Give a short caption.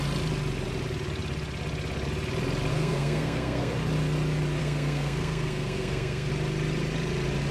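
Engine of an MTD-built Yardworks two-stage walk-behind snowblower running while clearing snow, its pitch repeatedly dipping and recovering as it takes on snow.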